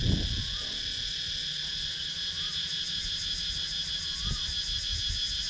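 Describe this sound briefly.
A chorus of cicadas buzzing steadily at a high pitch, with a fast pulsing texture. A few low rumbles sound underneath.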